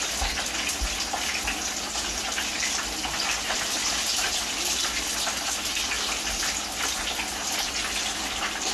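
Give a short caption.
Hot oil sizzling and crackling steadily in a frying pan as floured banga mary fish pieces fry.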